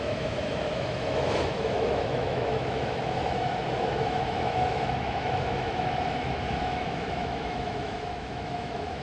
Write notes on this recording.
San Francisco, Embarcadero Bart station, taking subway towards the West Oakland Bart Station, under the San Franciscan bay